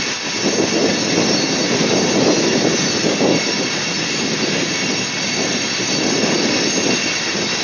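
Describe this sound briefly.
Freight trains rolling across steel bridges: a continuous hiss of wheels on rail with a faint high squeal, broken by irregular low thumps as the cars pass.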